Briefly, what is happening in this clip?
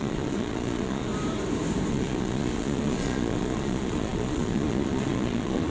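Steady loud roar of a commercial kitchen's gas wok burners and extraction hoods running, with a few faint clinks from the woks.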